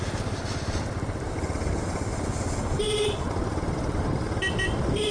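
Vehicle horn honking over the steady low rumble of a motorcycle ride: one short honk about three seconds in, two quick beeps just after, then a longer honk near the end.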